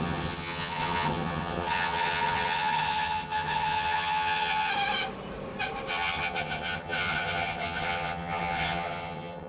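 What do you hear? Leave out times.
Passenger train running over the rails with a loud rumble.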